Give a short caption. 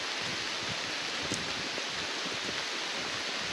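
Steady rain falling on forest leaves, an even hiss with soft footsteps on a dirt track underneath.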